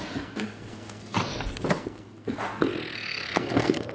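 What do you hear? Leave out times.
A paper takeout bag rustling and crinkling as it is handled and unpacked, with irregular knocks and clatter of food containers set down on a wooden table.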